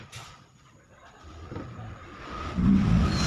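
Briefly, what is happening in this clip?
A trim router's motor spinning down after switch-off.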